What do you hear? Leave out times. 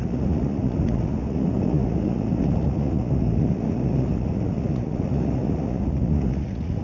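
Wind rushing over the microphone of a camera on a mountain bike moving fast down a dirt trail, over the low rumble of the tyres.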